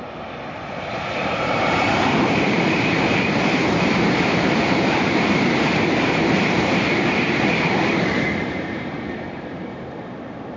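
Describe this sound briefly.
Two Shinkansen bullet trains passing at high speed, one after the other.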